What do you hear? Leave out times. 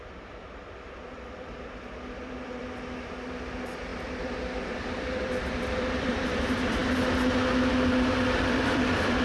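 Electric-hauled passenger train, a PKP EU07 locomotive with a rake of coaches, passing by on the main line. The steady rolling noise.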